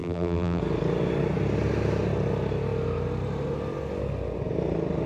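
Motorcycle engines running steadily as a group of sport bikes rides off, with wind and road noise from the moving bike carrying the microphone. The engine pitch rises slightly near the end as the bike speeds up.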